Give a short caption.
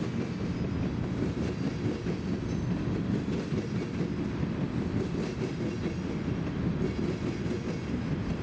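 Union Pacific freight train of tank cars rolling steadily past at trackside, steel wheels clacking over the rail joints.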